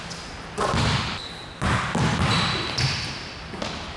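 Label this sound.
basketball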